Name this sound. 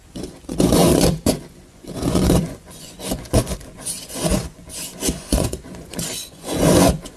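knife on soap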